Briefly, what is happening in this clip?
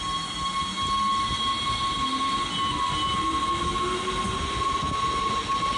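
NS Sprinter Lighttrain (SLT) electric multiple unit pulling away from standstill.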